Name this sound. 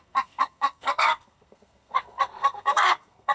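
chicken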